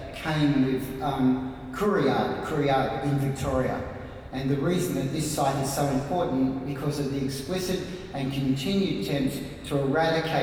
neoscenes: Talking Blak - Tony Birch